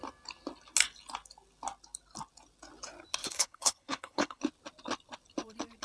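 A person chewing a mouthful of ayam geprek and rice with the mouth closed, close to the microphone. It gives irregular wet clicks and smacks that come quicker and louder in the second half.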